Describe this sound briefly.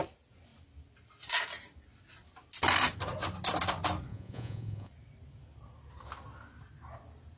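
Handling noises of a projector being reassembled: scattered clicks, taps and knocks of hands and tools on its plastic case and sheet-metal shield.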